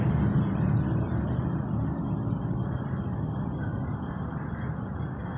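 Wind rumbling on the microphone and slowly dying away, leaving a faint outdoor background with a thin, steady high-pitched tone.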